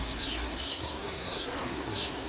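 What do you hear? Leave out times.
Steady rain falling, with small birds chirping over it.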